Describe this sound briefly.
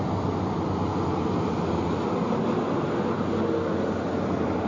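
Diesel engine of a fully loaded Hino 500 dump truck pulling slowly up a steep climb, growing louder as it comes closer.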